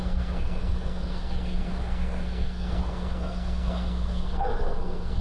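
Outdoor ambience dominated by a steady low rumble, with faint distant sounds, perhaps voices, around the middle.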